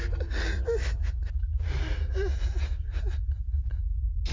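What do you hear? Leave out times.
A person gasping for breath in short, uneven gasps over a steady low rumble.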